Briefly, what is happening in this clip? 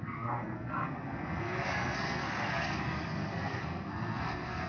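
Drift cars' engines revving up and down as they slide around the course.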